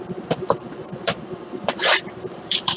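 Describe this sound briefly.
Cardboard trading-card boxes (2016 Panini Origins football) being slid and set down on a tabletop by hand.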